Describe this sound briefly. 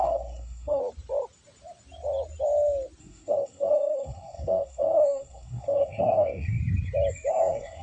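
Spotted dove cooing.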